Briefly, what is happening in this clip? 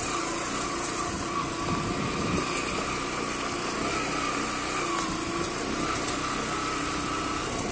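Small motorcycle engine running at a steady, low speed while riding a rough, muddy gravel road, its pitch wavering slightly as the throttle shifts.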